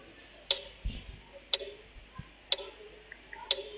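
Clock ticking steadily, one short tick each second, counting off the seconds of a timed answer period. A soft low thump about a second in.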